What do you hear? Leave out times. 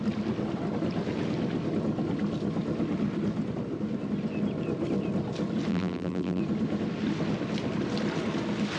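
Small boat's outboard motor running steadily.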